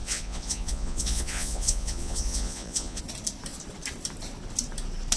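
Rapid, irregular light clicks and snaps of bra hook-and-eye clasps being unhooked one after another by one hand, several a second, over a low steady hum.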